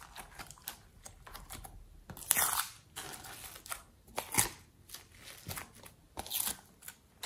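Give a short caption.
Glossy slime being peeled out of a plastic crab-shaped mould tray and pressed onto a dish of glitter and sprinkles: sticky peeling sounds in irregular bursts, with the plastic tray being handled.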